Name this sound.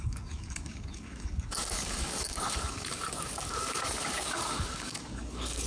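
power tool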